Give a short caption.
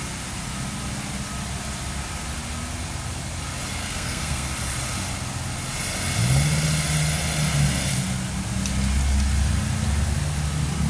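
Street traffic with a steady low rumble.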